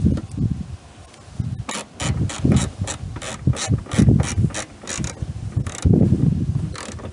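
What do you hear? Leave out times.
Socket ratchet wrench clicking in repeated quick runs as the wiper motor and linkage mounting bolts are tightened, with duller low sounds between the runs.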